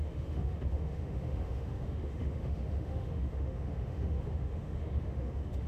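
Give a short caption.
Snowplow vehicle driving, heard from inside the cab: a steady low rumble of engine and road noise with a faint steady hum over it.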